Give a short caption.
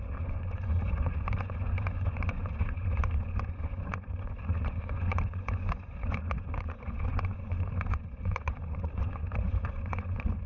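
Mountain bike ridden over a rocky trail, heard through a handlebar-mounted camera: a steady low rumble of wind and vibration on the microphone, with constant irregular rattling and clatter from the bike jolting over rocks.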